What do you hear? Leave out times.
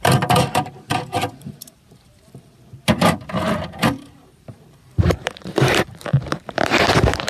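Tech Deck fingerboard rolling, scraping and clacking on plastic ramps and a wooden tabletop, in bursts with short pauses between, with sharp clacks where the board or ramp pieces hit.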